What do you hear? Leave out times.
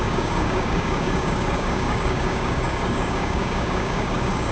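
A motor running steadily, a constant even drone with a couple of faint clicks.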